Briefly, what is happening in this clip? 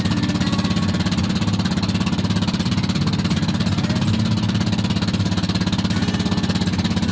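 A wooden motorboat's engine runs steadily with a fast, even pulsing beat, over the rush of water breaking along the hull.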